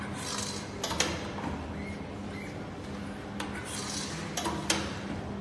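Hand screen-printing with a metal screen frame and squeegee: sharp clacks as the frame knocks onto the printing table, and scraping strokes of the squeegee across the mesh. A low steady machine hum runs underneath.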